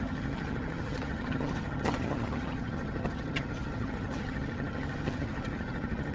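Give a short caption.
Boat engine running at a steady speed, an even hum with no change in pitch, with a few sharp clicks and knocks on top.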